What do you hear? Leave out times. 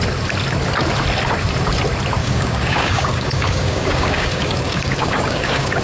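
Water slapping and splashing against the hull of a small wooden sailboat under way, in quick irregular splashes over a steady wash, with wind buffeting the microphone.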